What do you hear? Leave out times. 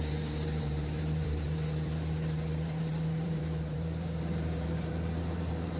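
Toyota Dyna truck's diesel engine running steadily while driving, heard from inside the cab.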